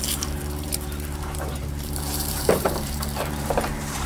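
Trout fillets lifted out of a hot frying pan onto a plastic cutting board as the frying sizzle dies away, over a steady low hum. A dog whines a few times about two-thirds of the way in.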